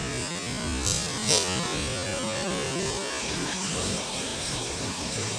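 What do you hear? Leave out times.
Steady low background hum.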